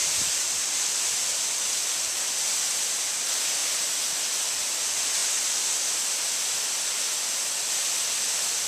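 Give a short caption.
Thin waterfall spilling over a rock ledge and splashing onto stone below, heard close up: a loud, steady hiss of falling water.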